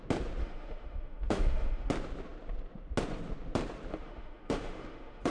Firework foreground
New year fireworks